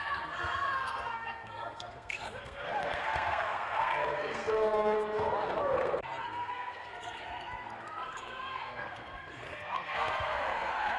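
Basketball sneakers squeaking repeatedly on a hardwood court as players run and cut, with the ball being dribbled; a voice calls out in the middle.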